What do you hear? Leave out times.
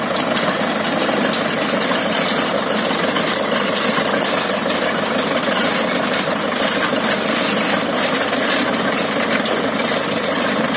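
Tractor engine running steadily as it pulls a mulch film laying machine through the soil.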